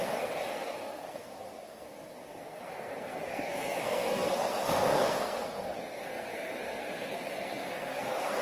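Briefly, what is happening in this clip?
Ocean surf.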